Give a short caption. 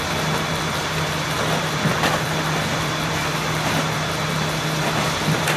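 Bandall automatic banding and stacking machine running, with a steady motor hum and conveyor noise.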